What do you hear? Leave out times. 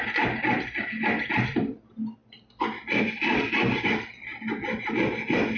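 Jeweler's saw cutting out chain links from a 1.2 mm sheet of old-coin metal, quick back-and-forth rasping strokes that stop briefly a few times.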